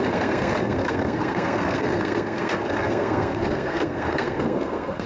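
Horse-drawn rail cart rumbling and rattling along a narrow-gauge track, a steady jolting ride with irregular sharp clicks.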